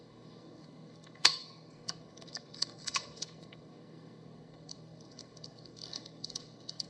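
A sharp click about one and a half seconds in, then a scatter of lighter clicks and taps as small objects are handled on a desk, over a steady low hum.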